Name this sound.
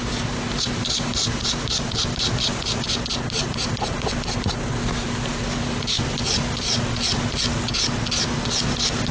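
pen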